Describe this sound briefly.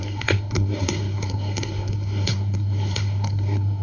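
A spatula mixing thick cake batter in a glass bowl as beaten egg is worked in. It makes irregular wet squelching and scraping.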